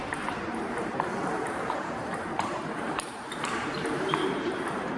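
Table tennis balls clicking sharply off bats and table tops during rallies: a string of short, irregularly spaced pings in a large hall.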